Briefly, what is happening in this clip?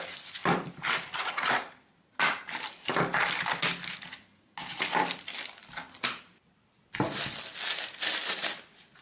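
Clear plastic packaging bags crinkling and rustling as boxed accessories are lifted out and handled, in irregular bursts with short pauses, along with the rustle of a cardboard box lid.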